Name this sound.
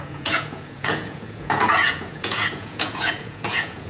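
stirring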